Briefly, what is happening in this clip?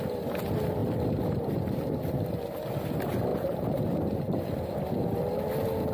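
Onewheel's electric hub motor whining while riding, its pitch wavering up and down with speed, over a steady rumble from the tyre on a rough dirt trail.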